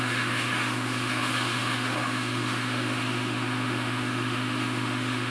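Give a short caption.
Chicken pieces sizzling steadily as they brown in oil in an aluminium pot, over a steady low hum.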